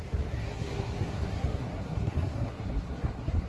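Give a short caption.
City street ambience.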